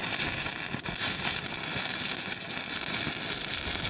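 Stick welder's arc crackling steadily as a 12 mm steel plate is welded into a steel boat's keel. The arc is struck just as the sound begins.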